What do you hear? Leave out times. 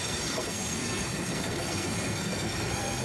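Electric-hauled double-deck passenger train passing close by: a steady rumble of wheels on rail with clicking over the joints and high-pitched wheel squeal.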